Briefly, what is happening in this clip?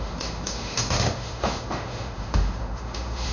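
A handful of sharp metallic clinks and clicks of barber's tools being handled and set down on a hard counter.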